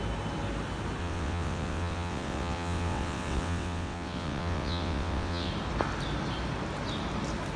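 City street in the rain: a steady rumble of traffic over an even wash of noise from the wet street. In the second half, a run of short, high chirps repeats about twice a second.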